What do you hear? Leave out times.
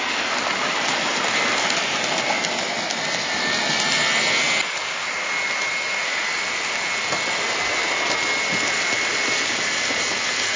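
Model train running on layout track: a steady high motor whine over the hiss and clatter of small wheels on the rails.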